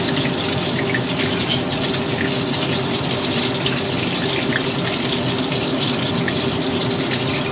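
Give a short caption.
Chicken pieces deep-frying in a wok of hot oil, sizzling and crackling steadily: the final fry before lifting out.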